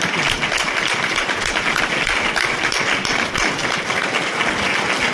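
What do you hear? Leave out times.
A large audience applauding.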